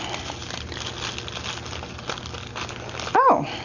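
Tissue paper rustling and crinkling as it is unfolded by hand. Near the end comes a single short, high call that rises and falls, the loudest sound here.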